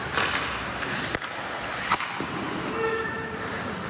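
Hockey pucks being shot with a stick and striking the goalie's pads and the boards, a handful of sharp cracks with the loudest about two seconds in, over a steady scrape of skates on the ice. A short steady tone sounds about three seconds in.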